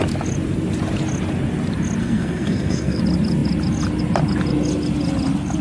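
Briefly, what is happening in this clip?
A steady low engine drone.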